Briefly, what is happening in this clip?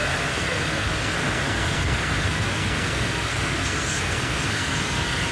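Sawmill band saw running steadily as it cuts lengthwise through a huge cedar log, a loud, even, hissing machine noise.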